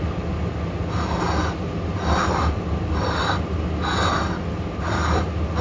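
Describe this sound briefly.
A person's breathing close to the microphone.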